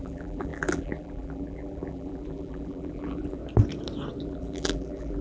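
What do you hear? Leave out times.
A cat crunching dry Temptations cat treats, small crunches and clicks scattered through, quiet overall.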